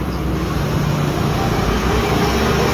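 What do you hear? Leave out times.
Street traffic.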